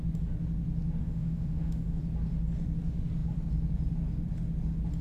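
Steady low hum and rumble of the recording background, with a few faint mouse clicks.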